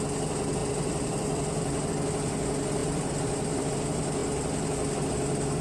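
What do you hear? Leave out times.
A few sharp clicks.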